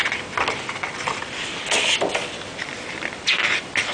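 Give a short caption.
Pages of a large hardcover book being opened and turned by hand: paper rustling and sliding in irregular bursts, with a few sharp page snaps.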